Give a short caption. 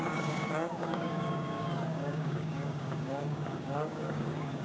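Several demolition-derby compact cars' engines idling and revving at once, their pitches rising and falling over each other.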